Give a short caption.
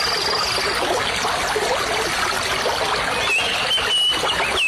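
Birds calling over the steady rush of a flowing stream.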